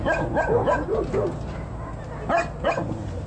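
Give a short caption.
Dog barking and yipping.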